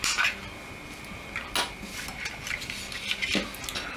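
Small plastic clicks and light clatter as the snap-fit body shell of a TT-scale model train car is unclipped from its chassis and lifted off. There are a handful of sharp clicks: one just after the start, one at about two seconds, and one at about three and a half seconds.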